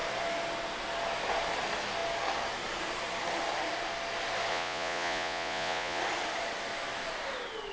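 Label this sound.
vacuum cleaner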